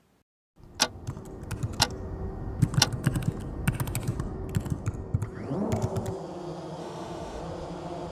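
Typing on a laptop keyboard: irregular sharp key clicks over a low hum. About six seconds in, the clicks stop and a steady hum takes over.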